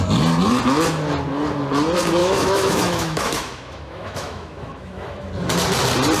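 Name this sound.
car engine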